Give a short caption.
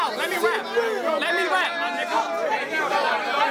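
Many voices talking and calling out over one another: loud crowd chatter.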